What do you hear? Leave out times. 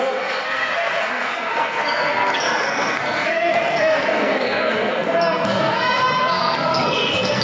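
Basketball game in a gym: a ball bouncing on the hardwood under continuous spectator voices and shouts.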